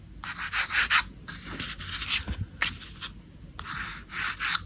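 A thumb rubbing across a sample of grey waterproof screen fabric: about five short, faint scraping strokes.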